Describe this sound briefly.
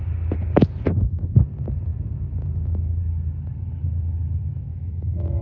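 A steady low rumble.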